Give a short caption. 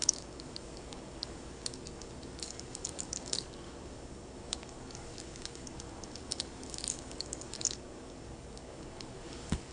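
Close-up crackling and rustling of a person's hair under the practitioner's hands: scattered sharp crackles.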